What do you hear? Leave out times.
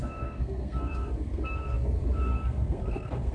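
Volvo EC210 crawler excavator's travel alarm beeping steadily and evenly over its diesel engine's low, steady running. The alarm signals that the machine is tracking along.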